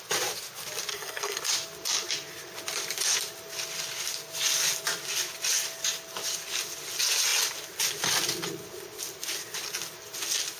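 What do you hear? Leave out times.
Irregular clatter and knocks of clay flowerpots being handled and set onto a flatbed hand cart, with the cart rattling as it is pulled over paving.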